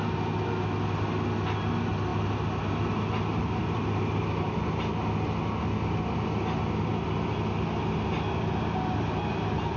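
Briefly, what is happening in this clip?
Combine harvester running steadily while it cuts grain: a loud, even mechanical drone with several steady hum tones from its engine and the running header, belts and threshing gear.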